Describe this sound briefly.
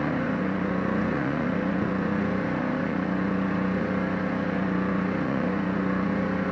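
Pressure washer's small engine running steadily at a constant speed.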